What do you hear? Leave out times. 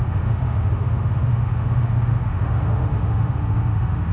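Snowmobile engine running under way.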